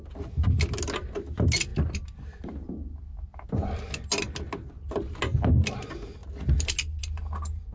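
Hand tools and small metal parts clinking and clattering irregularly, with several sharper knocks, while seized broken studs are being extracted from a marine diesel engine.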